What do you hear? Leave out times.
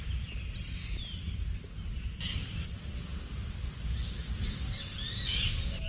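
Several birds chirping and calling.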